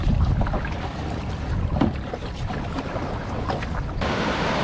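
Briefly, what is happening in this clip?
Kayak paddle strokes splashing, with wind buffeting the microphone and a low rumble.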